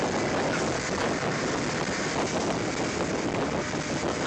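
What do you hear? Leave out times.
Motorboat running at speed, its wake churning and wind buffeting the microphone in a steady loud rush. Late on, a steady low engine hum comes through more clearly.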